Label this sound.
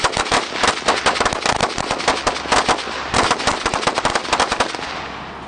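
firecrackers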